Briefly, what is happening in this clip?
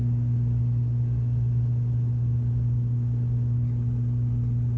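ATR 72-600 turboprop at high power during the takeoff roll, heard from inside the cabin: the six-bladed propellers give a loud, steady deep hum, with engine and runway rumble beneath it.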